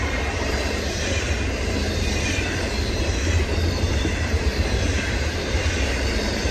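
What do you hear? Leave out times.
Double-stack intermodal freight train rolling past, its container-laden well cars making a steady rumble with wheel clatter on the rails.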